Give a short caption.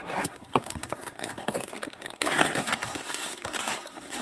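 Clear plastic shrink-wrap being pulled off a sealed cardboard box of trading cards and crinkling in the hand.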